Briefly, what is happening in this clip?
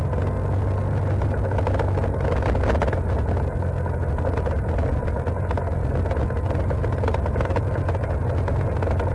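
ATV engine running at a steady speed under way, loud and close, its note holding level without revving up or down.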